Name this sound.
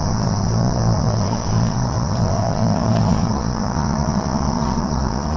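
insects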